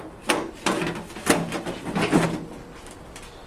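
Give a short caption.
A Paragon SC-series electric kiln's steel case and its loose sheet-metal back panel and bottom pan knocking and scraping as they are handled and the kiln is tilted upright: irregular clunks and rattles throughout.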